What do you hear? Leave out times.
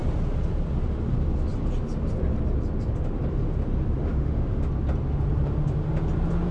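In-cabin sound of a 2007 VW GTI's turbocharged 2.0-litre four-cylinder being driven hard on track, under road and wind noise.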